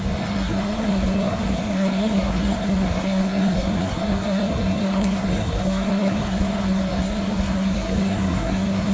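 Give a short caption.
Steady cabin noise of a Boeing 737-800 taxiing with its CFM56 engines at idle, heard from inside the cabin. A constant low hum sits over an even rush of noise.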